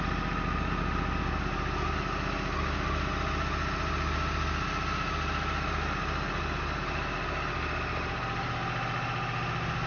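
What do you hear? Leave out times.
2014 Yamaha YZF-R1's crossplane inline-four engine idling steadily.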